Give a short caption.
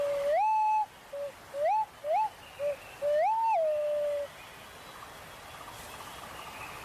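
Calls of the punai walik jawa, a green pigeon.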